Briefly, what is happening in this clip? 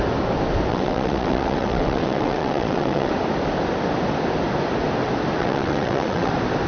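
River water flowing steadily over a rocky bed, the river running high with snowmelt.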